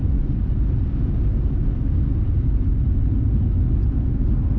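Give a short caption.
Steady low rumble of a car driving at highway speed, tyre and engine noise heard from inside the cabin.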